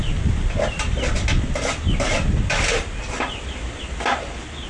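Birds chirping in short, repeated, falling chirps, over scrapes and knocks of a plastic scoop against a bowl and a pot; a sharp knock comes a little after four seconds in.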